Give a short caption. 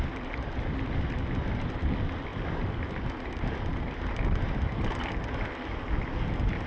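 Wind buffeting the microphone of a camera on a mountain bike ridden along a dirt track, mixed with the rumble of the tyres and irregular knocks and rattles from the bike over bumps.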